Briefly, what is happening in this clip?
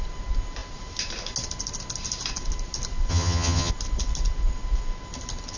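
Computer keyboard being typed on in several quick runs of keystrokes.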